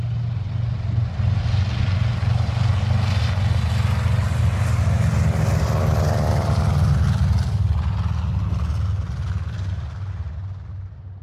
Sound effects > Vehicles
AEROMil-CU Wild Cargo Plane By Nicholas Judy TDC
A wild cargo plane passing by. Recorded at the Military Aviation Museum in Virginia Beach in Summer 2021.
fly-by, military, pass-by, Phone-recording, plane, wild-cargo